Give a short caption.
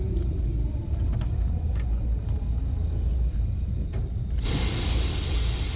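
JNR C56 160 steam locomotive: a steady low rumble with a few faint clicks.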